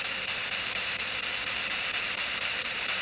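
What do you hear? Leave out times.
Spirit box sweeping through radio channels: a loud, steady hiss of radio static with a faint low hum underneath.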